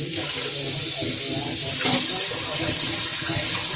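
Water running steadily, like a tap left on, with a faint voice underneath.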